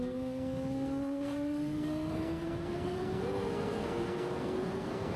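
Sport motorcycle engine running hard, its pitch climbing slowly and steadily as the bike accelerates, over a heavy rush of wind noise.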